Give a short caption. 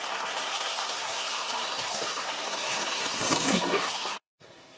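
Small woodland creek running over rocks, a steady watery rush.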